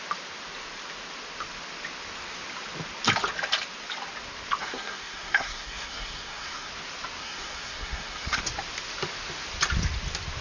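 River water trickling and lapping around a small boat, with scattered small clicks and taps from fishing tackle being handled. A sharper knock comes about three seconds in, and a low rumble builds in the second half, loudest near the end.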